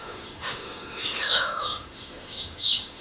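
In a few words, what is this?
bird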